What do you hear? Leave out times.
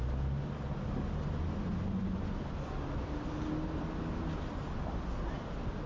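Busy city street: steady rumble of road traffic from cars, vans and taxis.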